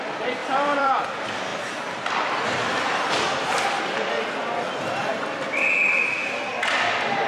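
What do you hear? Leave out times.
Ice hockey game sounds in an echoing rink: spectators talking and shouting, with sharp slaps and thuds of pucks, sticks and players against the boards.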